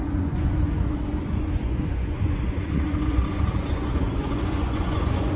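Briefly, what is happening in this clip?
DAF truck running steadily: a low rumble with a steady hum.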